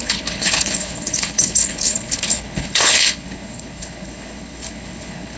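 Tangled costume jewelry clinking and jingling as a thin wire bangle with dangling beads is pulled free of a pile of metal chains and earrings: a run of small metallic clicks, with a louder rattle about two and a half seconds in, then it settles.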